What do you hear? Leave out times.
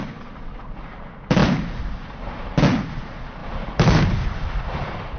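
Italian aerial firework shells going off in succession.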